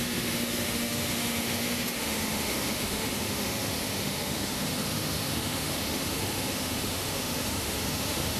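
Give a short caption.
Toyota Tank's 1.0-litre three-cylinder engine idling steadily with the air conditioning on while the system is charged with R134a refrigerant.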